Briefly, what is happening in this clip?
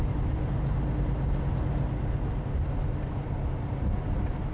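Semi-truck engine running steadily, heard from inside the cab as a low rumble.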